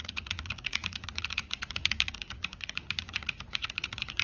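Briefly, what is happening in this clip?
Continuous typing on a Dolice Alice-layout mechanical keyboard: lubed Holy Panda tactile switches on an aluminum plate in a sandwich-mount case, with PBT keycaps, giving a dense stream of key presses.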